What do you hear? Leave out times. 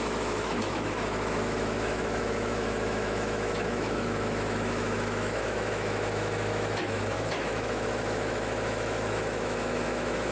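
Caterpillar E70B hydraulic excavator's diesel engine running steadily while the boom and bucket are worked, with a few faint knocks.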